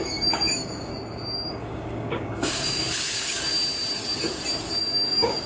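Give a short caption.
WAP-4 electric locomotive creeping in to couple onto the coaches, its wheels squealing with a steady high-pitched squeal and a few knocks.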